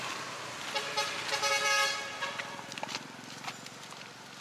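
A vehicle horn honking for about a second and a half, starting about a second in, over the noise of passing road traffic.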